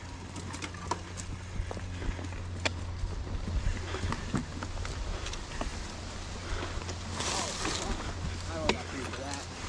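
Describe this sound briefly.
Mountain bike riding down a rough dirt singletrack: a steady low rumble of rolling, with frequent sharp clicks and rattles from the bike over rocks and roots.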